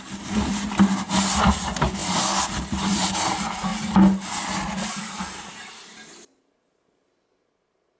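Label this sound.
running water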